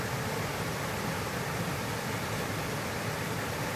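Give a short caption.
Small waterfall pouring over a rock ledge into a pool: a steady rush of falling water.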